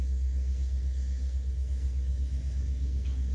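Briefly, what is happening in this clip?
Freight train rolling past: steady low rumble of the Norfolk Southern SD70ACe diesel locomotive and its boxcars on the rails.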